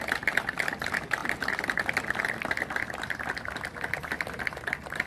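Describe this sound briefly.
Audience applauding.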